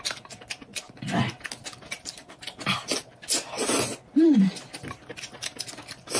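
Noodles being slurped and chewed, with wet mouth clicks and smacks throughout and a few louder slurps. About four seconds in, a short falling hum from one of the eaters.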